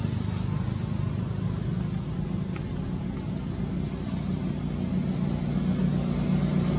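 Steady low rumble of a motor vehicle's engine running, with a thin, steady high-pitched whine above it.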